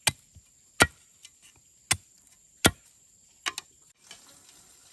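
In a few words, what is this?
machete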